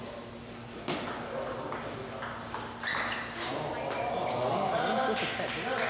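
Celluloid-type table tennis ball struck by rubber-faced paddles and bouncing on the table in a short rally, a few sharp clicks with the loudest about half a second in and about two and a half seconds in. Voices talk in the hall over the second half.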